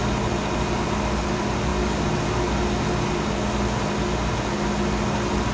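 Steady whir of a powered car amplifier's cooling fan, with a constant low hum under it, as a Taramps HD 3000 runs on the bench without going into protection.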